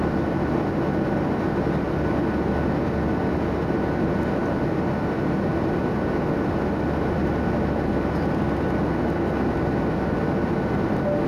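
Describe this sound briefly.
Airliner cabin noise in flight: a steady, unbroken rush of engine and airflow noise with a faint thin high tone running through it.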